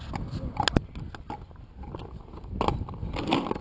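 Inline skate wheels rolling and scraping over rough asphalt, with a sharp knock about a second in.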